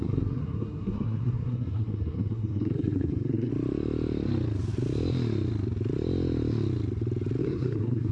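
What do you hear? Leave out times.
Pit bike's single-cylinder four-stroke engine being ridden hard and close, its pitch rising and falling again and again as the throttle is opened and eased off.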